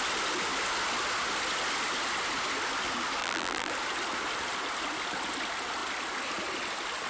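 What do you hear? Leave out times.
Steady rushing water of a waterfall spilling into a pool.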